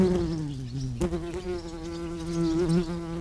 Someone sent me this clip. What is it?
Sound effects > Animals
250831 Gergueil Wasp
Subject : A wasp at the window. Date YMD : 2025 August 31 Location : Gergueil 21410 Bourgogne-Franche-Comté Côte-d'Or France. Sennheiser MKE600 with stock windcover. P48, no filter. A manfroto monopod was used. Weather : A little windy. Processing : Trimmed and normalised in Audacity.